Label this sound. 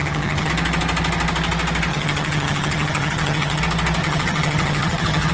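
truck engine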